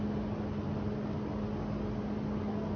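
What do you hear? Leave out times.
Steady mechanical hum with one constant low tone and a fainter higher one over an even hiss, unchanging throughout.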